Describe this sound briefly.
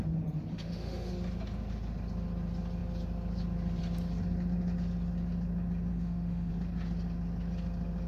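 Iveco Daily tow truck's engine running with its hydraulic pump driving the tilt-and-slide flatbed as it slides back and tilts down.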